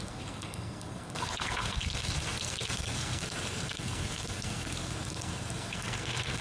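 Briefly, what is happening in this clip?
Bread rolls deep-frying in hot oil in an iron kadai: a steady sizzle with scattered sharp pops and crackles.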